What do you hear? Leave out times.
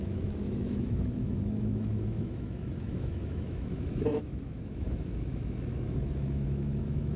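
Car on the move: a steady low engine and road rumble, the engine note slowly rising and falling.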